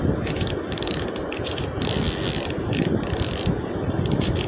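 Spinning reel working under the load of a hooked trout: fast gear and ratchet clicking in short bursts as line is fought in against the current.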